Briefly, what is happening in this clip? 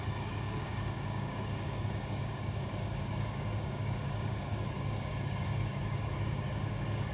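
Bizon Z056 Super combine harvester's SW-400 six-cylinder diesel running steadily under load while harvesting grain, with the threshing machinery working.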